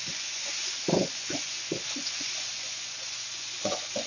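Flour-dredged beef stew meat searing in hot oil in a frying pan: a faint, steady sizzling hiss, with a few light knocks.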